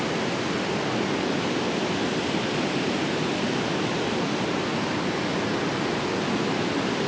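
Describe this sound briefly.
Steady rush of water pouring over a dam spillway.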